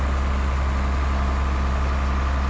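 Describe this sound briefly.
Grain truck engine running steadily, a loud, even low drone.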